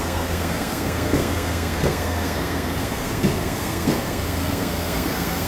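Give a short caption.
Nishitetsu 6050-series electric train pulling out of the station.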